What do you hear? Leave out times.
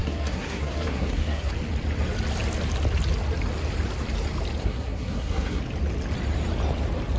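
Steady wind rumble on the microphone, with water washing against the jetty rocks.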